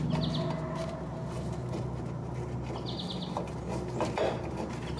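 A small bird chirping in short, rapid trills about every two to three seconds, over a faint low steady hum. A single sharp click near the end comes from hand work at the brake backing plate.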